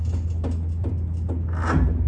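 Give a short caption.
Floor jack letting the car's rear axle down: scattered metal clicks and knocks.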